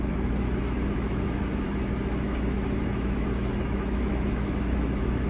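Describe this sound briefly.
Steady low mechanical hum with an even hiss: the room tone of a bedroom with a machine such as a fan or air handler running.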